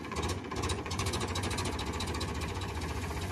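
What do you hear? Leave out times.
Powertrac Euro 50 tractor's diesel engine running with a fast, even beat as the tractor pulls a thresher slowly forward.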